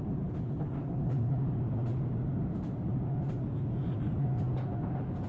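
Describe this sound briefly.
Electric hair clippers buzzing steadily as they shave hair close to the scalp, with light clicks throughout.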